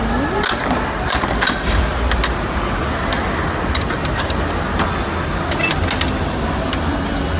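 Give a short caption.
Irregular sharp plastic clacks and taps as a toddler's hands slap and flip the hard plastic panels of a boxed Fisher-Price baby toy.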